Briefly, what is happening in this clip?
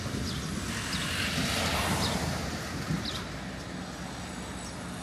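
City street traffic: a steady low engine hum.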